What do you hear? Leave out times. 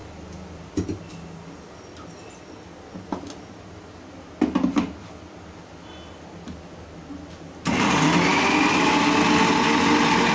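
A Preethi mixer grinder grinding coconut-tomato chutney. After a few light knocks as the jar is set in place.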